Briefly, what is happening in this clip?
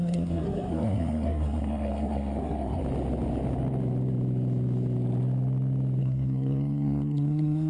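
Mitsubishi 3000GT's V6 engine running under load, its pitch rising and falling with the throttle.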